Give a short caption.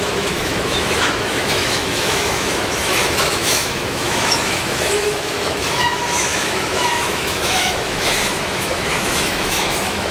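Freight train cars rolling by, their wheels clicking steadily over rail joints, with a few brief wheel squeals.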